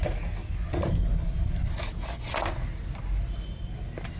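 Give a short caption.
Kitchen knife cutting goat kidneys on a wooden cutting board.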